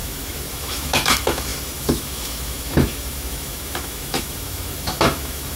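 Scattered taps and knocks of makeup palettes being set into a clear acrylic palette organizer: a quick run of three taps about half a second in, with the loudest knocks around two and a half and four and a half seconds in.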